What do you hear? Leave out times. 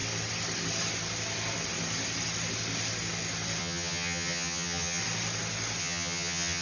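Electric sheep-shearing machine running steadily as the handpiece cuts through a sheep's fleece: a constant low motor hum with a strong high hiss from the cutter.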